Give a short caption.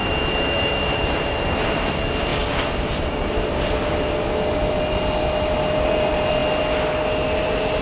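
Boeing 737 MAX's CFM LEAP-1B turbofan engines running at low taxi power as the airliner rolls out after landing. A steady rushing noise carries a high whine and a lower tone that rises slightly in pitch.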